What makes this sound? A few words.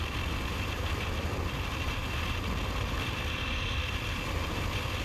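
wind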